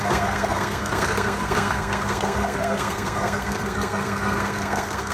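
Two-belt-driven cast-iron size-32 fish grinder running steadily with a constant electric-motor hum while fish heads and bones are forced through it, with scattered sharp cracks as bones are ground.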